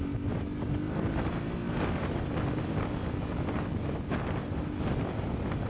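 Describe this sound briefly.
Yamaha Ténéré 700 World Raid's parallel-twin engine running off-road, its revs rising and falling again and again with the throttle over a heavy low rumble.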